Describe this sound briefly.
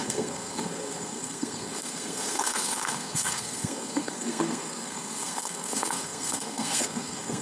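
Insects buzzing and chirping steadily.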